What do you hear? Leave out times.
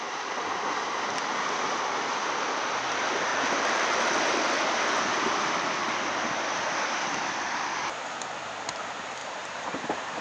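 Ford Bronco Everglades SUV driving through a flooded mud trail in the rain.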